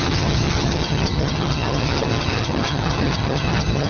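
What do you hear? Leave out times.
Freight cars (tank cars, covered hoppers and boxcars) rolling past close by, a steady rumble with wheels clacking over the rails.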